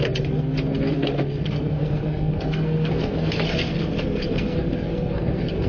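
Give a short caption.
In-car sound of a Subaru rally car at speed on a gravel stage, two runs heard together, one in each stereo channel: the flat-four engine running hard with its pitch rising and falling, and gravel clicking and knocking against the car's underside.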